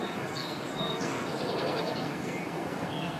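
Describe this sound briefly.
Diesel freight locomotive approaching slowly, its engine drone growing steadily louder.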